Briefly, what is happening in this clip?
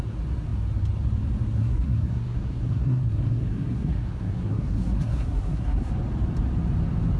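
A steady low rumble of engine and road noise heard from inside a moving vehicle.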